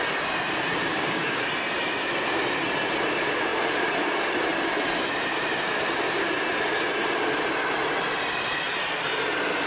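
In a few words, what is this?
freight train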